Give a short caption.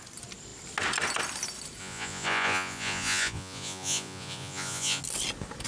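Hard clinks and taps of hollow red clay bricks knocking together as they are handled and set in mortar, coming in quick clusters of several strikes with short pauses between.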